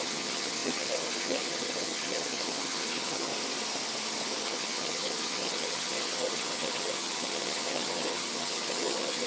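Steady sizzling of a butter-and-flour roux being stirred in a pot, the first stage of a white sauce, with ground beef browning in a second pan; small pops and spatters throughout.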